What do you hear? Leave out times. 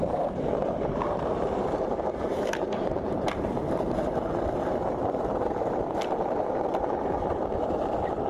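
Skateboard wheels rolling loud on asphalt, with a sharp click now and then.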